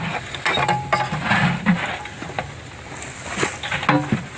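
Metal latch and hinged sheet-metal lid of a blue plastic fish-holding tank being unlatched and opened: a series of sharp clicks and knocks, the loudest near the end.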